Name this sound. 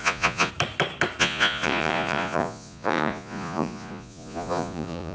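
hammer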